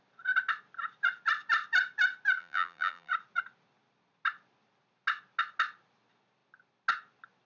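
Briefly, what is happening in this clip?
Knight and Hale Yella Hammer slate turkey call.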